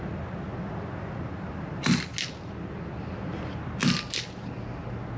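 Two suppressed shots from a Savage B22 F .22LR bolt-action rifle firing subsonic rounds, about two seconds apart. Each is a sharp crack followed a fraction of a second later by a fainter second crack.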